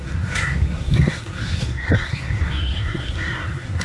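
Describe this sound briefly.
Crows cawing repeatedly, with short sharp clicks and rustling as feathers are pulled from a dead dove.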